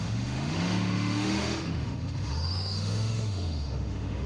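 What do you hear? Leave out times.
Off-road competition 4x4's engine revving hard, its pitch rising and falling several times as it is worked through an obstacle.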